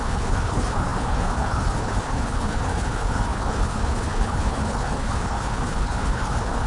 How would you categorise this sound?
Soundscapes > Nature